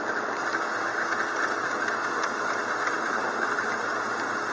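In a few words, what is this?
rain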